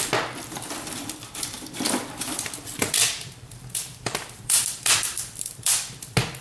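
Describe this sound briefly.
Wood fire crackling in an open wood stove.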